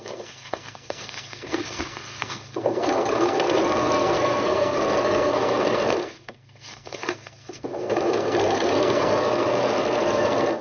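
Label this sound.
sewing machine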